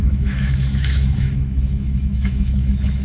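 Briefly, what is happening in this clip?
Boat engine running steadily at low speed, a low even rumble with a constant hum.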